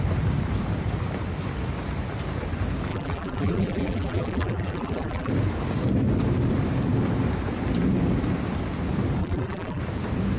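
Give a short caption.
Thunderstorm: steady rain falling.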